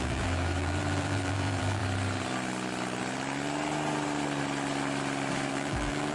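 SP7015 self-propelled stump grinder running under load as its cutter wheel grinds into a tree stump. The engine note sags and recovers as the wheel is swept across the wood, and a heavy low rumble eases about two seconds in.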